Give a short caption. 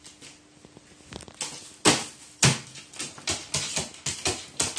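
A crow's beak and claws tapping and clicking on a wooden floor.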